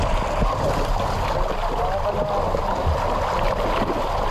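A crowded mass of milkfish thrashing and splashing at the water's surface in a harvest net, a steady churning of water with many small splashes.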